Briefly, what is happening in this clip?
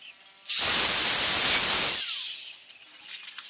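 A short arc weld on a steel-tube frame.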